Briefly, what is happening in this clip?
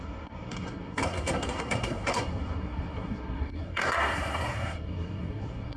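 A metal muffin tin set down on a stone countertop: a few light clanks.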